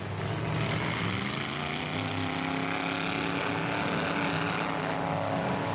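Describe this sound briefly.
Engines of several full-size pickup trucks revving and running under heavy load, their pitch rising and falling as the trucks ram and push one another in a demolition derby, with a few short thuds of impact.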